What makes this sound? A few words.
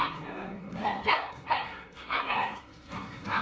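dog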